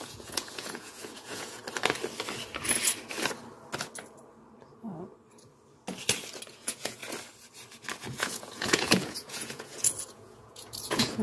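Coins clinking and jingling in a hand as they are handled, with paper envelopes rustling between the sharp clinks.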